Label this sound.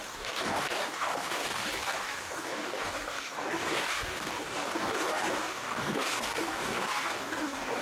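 river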